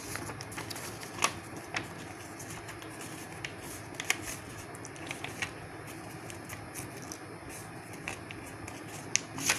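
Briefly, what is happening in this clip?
A sheet of printer paper being folded and creased by hand against a wooden tabletop: irregular soft rustles and short sharp crinkles as the folds are pressed flat.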